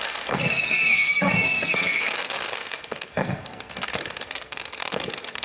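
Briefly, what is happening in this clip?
Bright Star Penetrator 800-shot firework barrage cake firing rapidly: a stream of shots with repeated falling whistles and crackling.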